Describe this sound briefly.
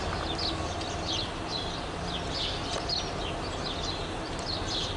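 Long-tailed tits calling: a quick, irregular stream of short, high, thin notes over a low background rumble.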